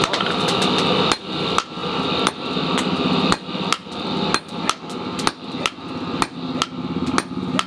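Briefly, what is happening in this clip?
Hand hammer forging a red-hot steel hoe blade on a steel anvil block.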